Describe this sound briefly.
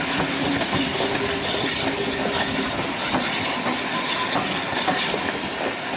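Steam locomotives hauling passenger coaches past: a steady hiss of steam and exhaust with the clatter of wheels over rail joints.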